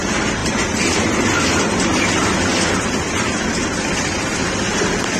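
Small 5.5 hp single-cylinder engine of a two-wheel walking tractor running steadily under way along a dirt road.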